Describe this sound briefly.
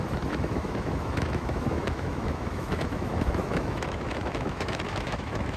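Wind buffeting a microphone held out of a moving passenger train's window, over the steady running noise of the train on the rails.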